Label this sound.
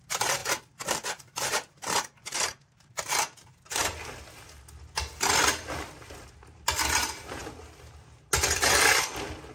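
scraping, small engine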